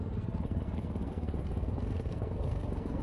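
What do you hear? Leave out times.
Enduro motorcycle engine running steadily at low speed along a narrow dirt trail, a dense, low, evenly pulsing engine note.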